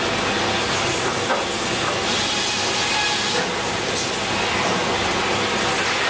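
Grey Series 2000 reversing-belt saw bench running: a steady, dense mechanical noise of the saw with its motors and feed, with a few brief louder swells.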